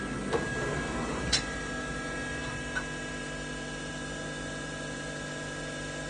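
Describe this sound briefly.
2010 Enshu E130 vertical machining center running.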